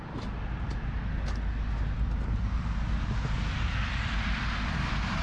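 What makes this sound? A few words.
crossing signal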